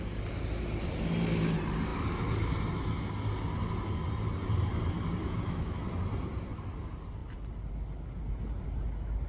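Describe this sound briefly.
City transit buses driving past one after another, engine and tyre noise over a steady low rumble.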